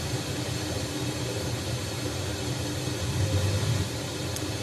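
Steady hiss with a low hum from a Mercedes-Benz Sound 10 car radio as its FM tuner scans up the band between stations, with a faint click near the end.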